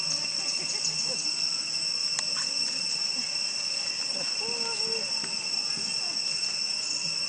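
Steady, high-pitched drone of insects, a continuous two-pitched whine that holds an even level throughout.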